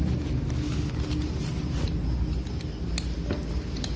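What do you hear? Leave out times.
Hands handling a coiled leather belt right against a phone's microphone.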